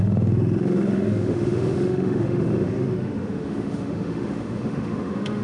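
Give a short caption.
Engine and road noise of a moving car heard from inside the cabin.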